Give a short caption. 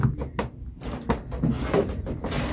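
Footsteps and handling noise on an old wooden plank floor: irregular rustles and knocks.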